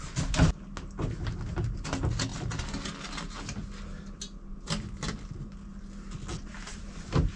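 Corrugated plastic ventilation hose being handled and pushed down into a boat's bilge: scattered light rustles, scrapes and small knocks, with a sharper click near the end.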